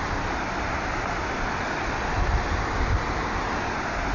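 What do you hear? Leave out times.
Steady outdoor background noise, with low rumbling gusts of wind buffeting the microphone a few times.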